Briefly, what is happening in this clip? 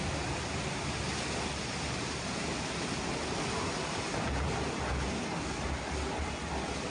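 WashTec SoftCare Bravo rollover car wash running, a steady rush of spraying water.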